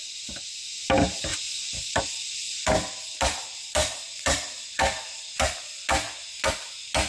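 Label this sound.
machete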